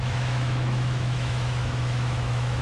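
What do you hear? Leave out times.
Bay boat's engine running at speed across open water: a steady low engine drone under loud hiss of wind and spray along the hull.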